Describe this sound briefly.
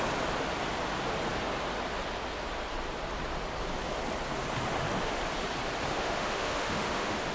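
Ocean waves breaking gently on a shore.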